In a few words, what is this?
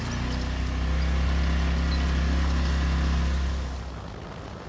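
scooter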